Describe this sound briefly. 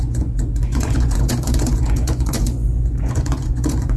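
Typing on a laptop keyboard: quick runs of key clicks broken by short pauses, over a low steady hum.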